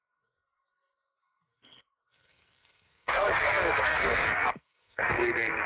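Recorded air traffic control radio: near silence, a short click about two seconds in and a faint hiss, then from about three seconds a loud, noisy radio voice transmission that breaks off briefly and comes back.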